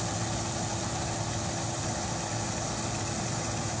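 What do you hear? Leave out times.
Claas Mercator 60 combine harvester running at steady working speed while cutting wheat: a constant engine hum with the even whirring of the header and threshing machinery.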